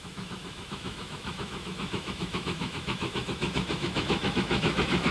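JNR Class C11 steam tank locomotive working with a quick, steady chuffing beat, growing steadily louder as it approaches.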